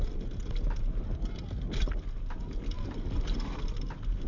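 Wind rumbling on a handlebar-mounted action camera's microphone as a mountain bike descends a dirt trail at speed, with the bike's rattles and knocks over bumps in the trail; the sharpest knock comes about two seconds in.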